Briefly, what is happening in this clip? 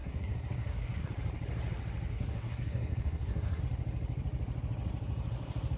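Small boat moving over choppy lake water: a steady low motor rumble mixed with wind buffeting the microphone and waves slapping the hull.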